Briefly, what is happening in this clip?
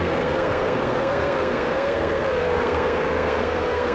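Quadcopter drone's propellers buzzing with a steady whine, recorded from the drone itself.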